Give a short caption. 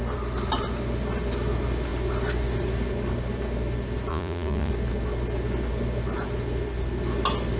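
Steady low hum of the room, with a few faint, light clicks of a small metal spatula against a glazed ceramic bowl as epoxy filler is pressed into its cracks.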